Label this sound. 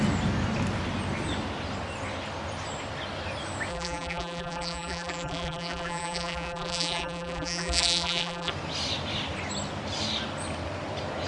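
bird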